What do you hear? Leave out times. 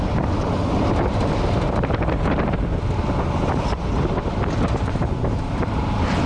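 Steady rumble of a vehicle driving at road speed, with wind buffeting the microphone.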